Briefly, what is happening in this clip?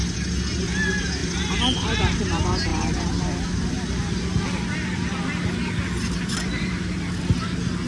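Distant shouts and calls from players and spectators across outdoor soccer fields, over a steady low hum.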